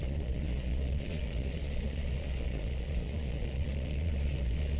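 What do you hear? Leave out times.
Fishing boat's engine running under steady wind rumble on the microphone.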